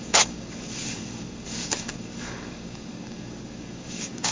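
Small tabletop handling sounds as a paintbrush is set down on a palette: a sharp click just after the start, soft rustles, and another click near the end.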